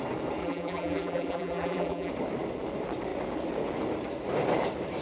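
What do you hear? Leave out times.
Argo Parahyangan passenger coach running at speed, heard from inside.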